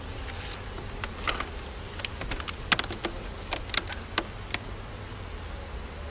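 A quick, irregular run of sharp clicks and cracks, about a dozen over four seconds, as a queen excluder is prised up off a beehive box and lifted away.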